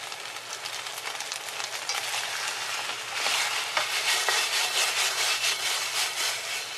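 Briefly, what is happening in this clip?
Chicken wings sizzling in a frying pan as a soy, sake and honey glaze reduces almost dry.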